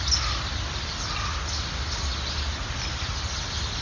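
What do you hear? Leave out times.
Outdoor ambience of many small birds chirping and twittering, with a few clearer short calls, over a steady low rumble.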